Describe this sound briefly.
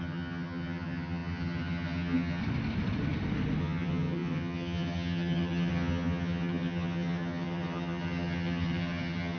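EN57 electric multiple unit passing along the platform, its wheels clattering over the rail joints.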